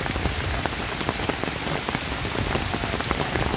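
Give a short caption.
Heavy rain pouring steadily.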